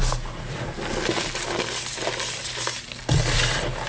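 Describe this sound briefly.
Hands squeezing and crushing loose powdered gym chalk in a bowl.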